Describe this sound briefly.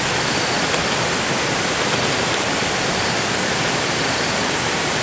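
Steady hiss of falling rain.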